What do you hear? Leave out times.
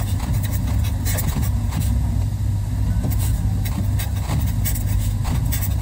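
A black fine-tip pen writing Chinese characters by hand on paper: a run of quick, soft scratches and taps of the tip, stroke by stroke, over a low steady hum.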